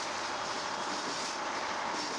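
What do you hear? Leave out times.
Union Pacific coal train's hopper cars rolling past, wheels clacking with some high wheel squeal.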